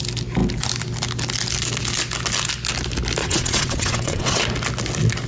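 Foil trading-card pack wrapper crinkling and crackling as hands tear it open, a dense run of crackles.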